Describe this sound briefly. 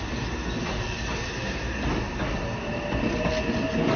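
Meitetsu 3300 series electric train pulling out of the station and gathering speed. Its motor whine rises in pitch and the sound grows louder as the cars pass close by, with wheel noise and a few sharp knocks.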